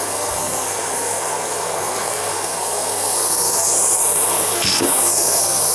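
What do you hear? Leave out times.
Miele canister vacuum cleaner running steadily with a hissing suction rush.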